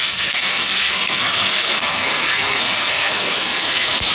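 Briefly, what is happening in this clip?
Fiber laser cutting machine cutting thin 0.3 mm aluminium sheet: a steady, very high-pitched hiss of assist gas from the cutting nozzle, with faint light ticks scattered through it.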